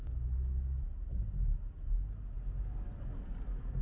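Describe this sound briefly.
Low, steady rumble of a car cabin: engine and road noise from the car being driven.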